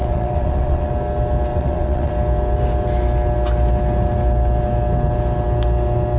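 Steady electrical hum with a buzz of several even tones over a low rumble, holding unchanged, with a few faint clicks.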